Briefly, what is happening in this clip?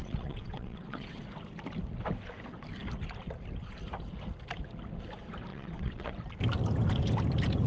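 Canoe paddling on choppy open water: paddle strokes and water slapping against the hull, with wind rumbling on the microphone.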